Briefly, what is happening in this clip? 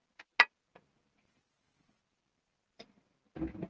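Metal slotted spoon clinking and scraping against a steel kadhai while dry semolina is stirred for roasting: a scattering of sharp, irregular taps.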